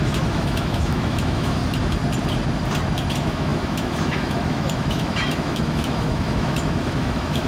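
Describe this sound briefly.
Steady low background rumble with a few light metallic clicks and taps as a steel cylinder liner is worked in the bore of a truck engine block.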